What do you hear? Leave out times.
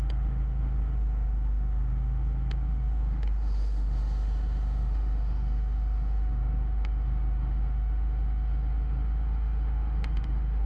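Motorcycle running at steady road speed, its engine steady under a heavy constant rumble of wind on the bike-mounted microphone.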